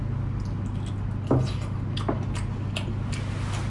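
Close-up mouth sounds of a person eating spicy seafood: wet smacking and sucking clicks, with two louder pops about one and a half and two and a half seconds in, over a steady low hum.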